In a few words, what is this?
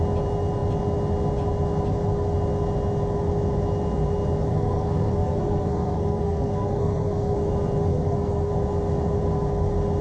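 machine hum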